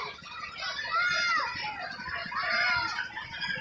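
Riders on a spinning fairground ride letting out high, rising-and-falling whoops and squeals, several of them, about one every second.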